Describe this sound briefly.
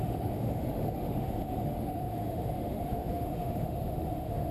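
Single-engine light airplane's piston engine and propeller running steadily, heard from inside the cockpit during a landing approach.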